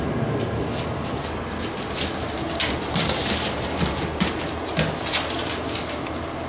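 A corgi puppy's paws and claws scrabbling and pattering on a foam mat as it plays, with a run of quick sharp clicks and rustles in the middle stretch.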